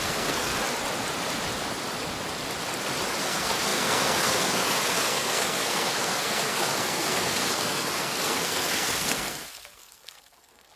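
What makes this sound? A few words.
water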